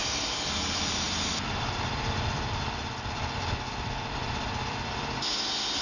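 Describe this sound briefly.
Wood-Mizer LT35 hydraulic portable sawmill running steadily with its engine at work.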